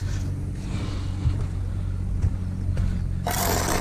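Steel trowel scraping mortar against concrete foundation blocks, loudest near the end, over a steady low machine hum.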